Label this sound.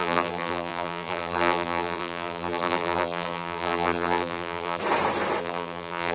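rain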